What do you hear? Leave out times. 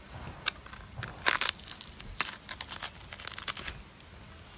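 Tough skin being torn and peeled off a raw triggerfish by hand.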